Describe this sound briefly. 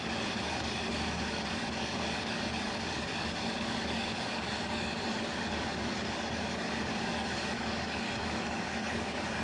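Handheld spirit box sweeping through radio frequencies, giving out a continuous loud hiss of radio static with a steady low hum under it.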